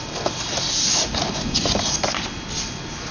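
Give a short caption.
Hands handling cardboard and paper packaging: a box flap being opened and a paper manual rustling, with scattered light knocks and clicks.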